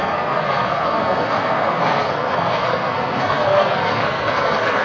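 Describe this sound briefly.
Freight train of tank cars and bulkhead flatcars rolling past at trackside: steady wheel-on-rail noise with scattered light clicks and a faint steady high tone.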